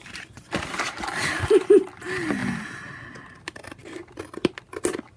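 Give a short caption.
Cardstock and patterned paper being handled and shifted about on a craft mat.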